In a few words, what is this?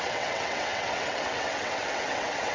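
hair dryer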